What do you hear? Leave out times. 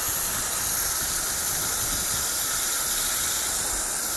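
Water running steadily onto the soil of a tall raised garden box being flood-watered, heard as an even hiss.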